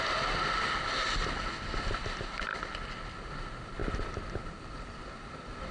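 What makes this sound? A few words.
water slide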